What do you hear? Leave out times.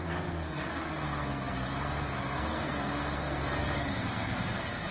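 Toyota Dyna truck engine running as the truck drives slowly through shallow floodwater toward the listener, growing louder as it comes closer.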